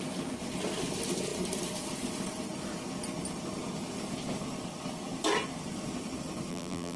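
Hot water and boiled macaroni poured from a metal pot into a perforated metal colander, the water splashing and draining through. About five and a half seconds in, one sharp knock as the emptied pot is set down on the floor.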